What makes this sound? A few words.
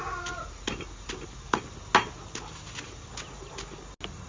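mortar and pestle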